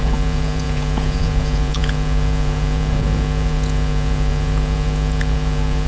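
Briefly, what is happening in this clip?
Steady electrical mains hum.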